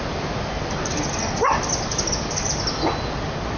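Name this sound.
dog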